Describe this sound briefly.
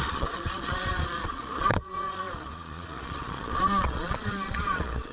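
Off-road racing motorcycle engine revving up and down as the rider works the throttle.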